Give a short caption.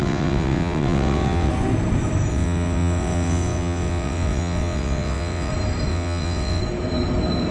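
An electric-hauled passenger train arriving along the platform track.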